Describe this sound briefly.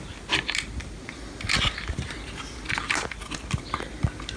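Scattered clicks, taps and knocks of hand tools and small plastic and metal parts being handled while a golf trolley's handle switch potentiometer is taken out.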